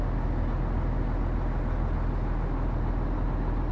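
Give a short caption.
The Komatsu PC750 excavator's SAA6D140E-3 six-cylinder diesel engine idling steadily.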